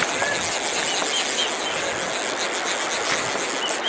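Shallow stream water running over stones, a steady rushing noise, with a few short high chirps scattered through it.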